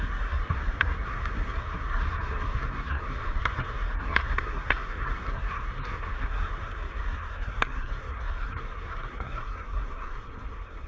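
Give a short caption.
Honda Silverwing 600 maxi-scooter riding along with wind rumbling on the microphone and the engine running steadily, with a few light knocks.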